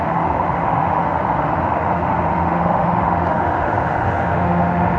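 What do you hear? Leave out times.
Boeing 737-800's CFM56-7B jet engines at idle thrust while the airliner taxis after landing: a steady hum and whine with no change in pitch.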